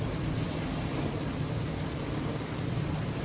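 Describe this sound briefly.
High-pressure water jets of an Istobal M'Start rollover car wash spraying a car: a steady hiss of spray over a low, steady pump hum.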